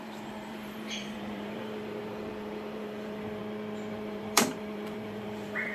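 Steady electrical hum from a running Siemens MS5 traffic signal controller, with two sharp clicks of its front-panel toggle switches being flipped, about four and a half seconds in and again near the end.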